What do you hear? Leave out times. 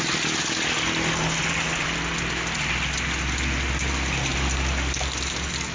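Masses of catfish thrashing in shallow water, a wet splashing and pattering.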